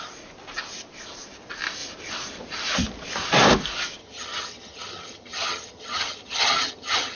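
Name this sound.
paintbrush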